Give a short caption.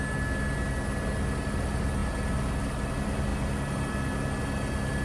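Helicopter engine and rotor noise heard from inside the cockpit in flight.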